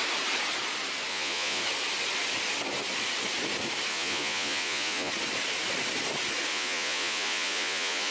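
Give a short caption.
Krimml Waterfalls (Krimmler Ache) rushing steadily as a dense, unbroken roar of falling and churning glacial water.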